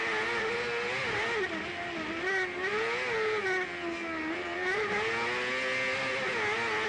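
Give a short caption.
Onboard sound of a kart cross buggy at racing speed. Its motorcycle-derived engine is revving hard.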